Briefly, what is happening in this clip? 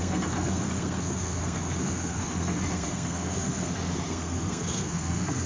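Caterpillar 320D hydraulic excavator's six-cylinder diesel engine running steadily, a low even hum with no change in pitch.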